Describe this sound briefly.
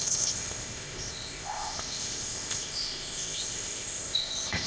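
Songbirds singing.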